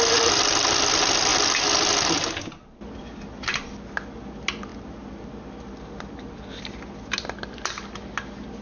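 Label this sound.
sewing machine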